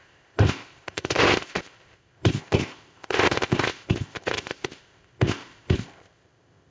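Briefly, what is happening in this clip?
Kimbolton Fireworks 'Razzle Dazzle' 49-shot 20 mm fireworks cake firing its last shots: a quick run of sharp launch pops and bursts, several trailing off in crackling.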